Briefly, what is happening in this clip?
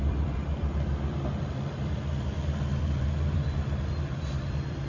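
Mini excavator's diesel engine running steadily.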